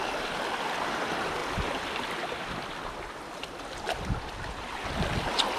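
Ocean surf washing over shoreline rocks, a steady rush of water with a few short low thumps.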